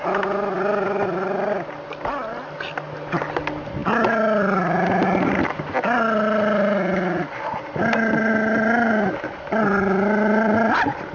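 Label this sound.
dog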